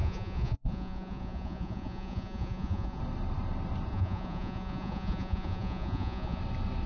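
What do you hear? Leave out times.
Steady low drone of a ferry's engines and machinery.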